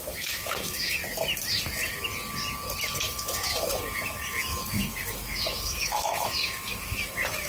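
Ducklings peeping faintly, many short high chirps overlapping, with one louder call or knock a little over five and a half seconds in.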